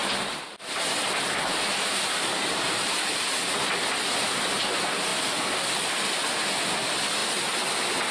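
Steady rush of water and spray as an IMOCA 60 racing yacht sails fast through rough seas, with wind on the microphone. The sound briefly cuts out about half a second in.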